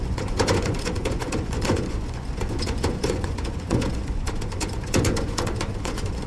Pluie sur un coffret de volet roulant... si si le truc pour les stores la.
Rain falling on a roller shutter box at the window, a little ambiance of the city.
/Oktava mk012 ORTF & SD mixpre & Zoom h4n
Paris, France, 13 October 2016, 13:31